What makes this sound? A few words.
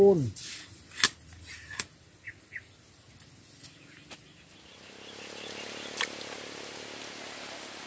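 swamp ambience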